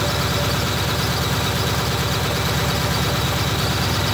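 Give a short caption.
1936 Ford 21-stud flathead V8 idling steadily.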